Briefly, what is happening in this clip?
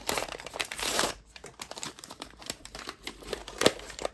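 Cardboard hot cocoa box being opened and paper drink-mix packets handled and torn, with tearing and crinkling in irregular bursts and sharp clicks.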